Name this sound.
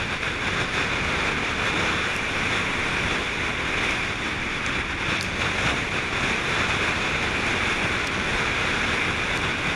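vehicle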